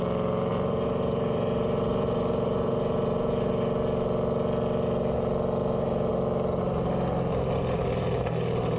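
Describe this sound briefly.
Camaro V8 with a Texas Speed stage 1 VVT camshaft, heard from outside the car while it is driven. The engine note falls as the car slows.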